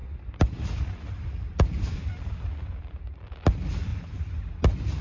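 Aerial fireworks going off: four sharp bangs one to two seconds apart, over a low rumble.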